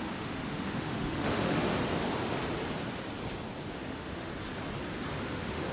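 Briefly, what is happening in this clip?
Ocean surf washing onto a beach.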